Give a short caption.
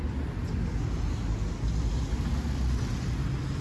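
City street traffic: cars passing on the road.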